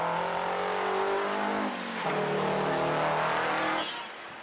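Semi-truck diesel engines pulling hard under full acceleration. The pitch climbs, dips sharply at a gear change about two seconds in, then climbs again before the sound drops away abruptly about four seconds in.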